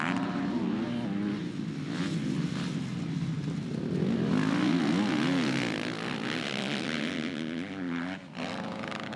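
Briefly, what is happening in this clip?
Several motocross dirt bikes racing past, their engines revving up and down as riders work the throttle through turns and jumps. The engine sound changes abruptly a couple of times where the footage cuts between clips.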